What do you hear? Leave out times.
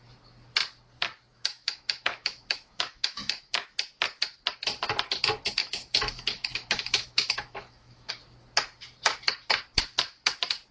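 Typing on a computer keyboard.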